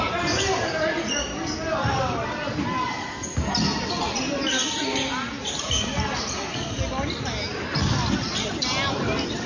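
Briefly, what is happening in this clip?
Basketball dribbling and bouncing on a hardwood gym floor, repeated thuds echoing in a large hall, under a steady babble of players' and spectators' voices.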